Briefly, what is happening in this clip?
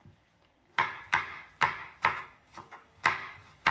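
Kitchen knife dicing an apple.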